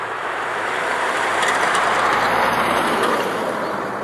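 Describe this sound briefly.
A vehicle passing on an asphalt road.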